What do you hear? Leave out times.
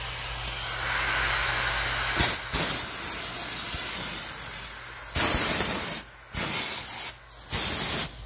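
Handheld steam cleaner blowing steam with a steady hiss. The hiss cuts off and starts again many times as the trigger is released and pressed.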